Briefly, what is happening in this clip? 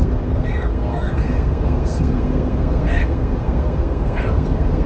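Steady low road and engine rumble inside a 1-ton refrigerated box truck cruising at highway speed through a tunnel, with scattered small clicks and rattles.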